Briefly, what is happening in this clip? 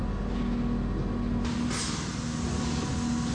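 Steady hum and drone of factory machinery in a plastic bucket plant, with scattered clicks and knocks of plastic parts being handled on a work table.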